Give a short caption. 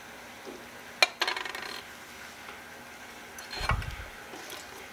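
Miniature kitchenware clinking and knocking lightly and irregularly: a small ceramic bowl, a plastic strainer and a tiny metal sink tapping together as sliced mushrooms are washed and drained.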